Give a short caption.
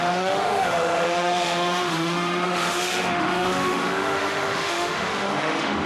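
Drift cars' engines revving up and down hard, over the hiss of tyres squealing as they slide.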